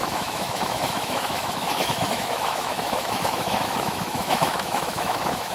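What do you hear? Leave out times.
Express train running, heard from inside a passenger coach: a steady rumble of wheels on rails and coach rattle, with a few scattered knocks.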